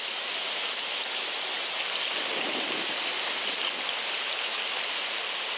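Whitewater of a river rapid rushing and hissing steadily, heard from a kayak out on the water.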